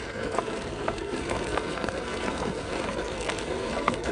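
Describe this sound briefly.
Electric RC scale crawler truck driving slowly over dry, cracked mud: steady whirring of its motor and gearbox.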